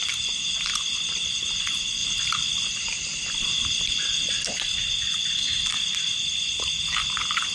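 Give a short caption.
A steady, high-pitched chorus of night insects, with scattered sharp clicks and crunches as a grilled crayfish's shell is bitten and chewed.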